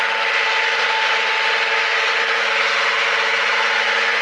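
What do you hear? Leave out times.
Handheld stick blender running in soap batter, a steady motor whine over a hiss.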